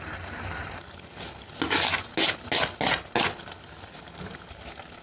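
Sugar being knocked and scraped off a plate into a pan of simmering tomato purée: about six quick scraping taps in a row, around two to three seconds in. A faint hiss of the simmering sauce is heard at the start.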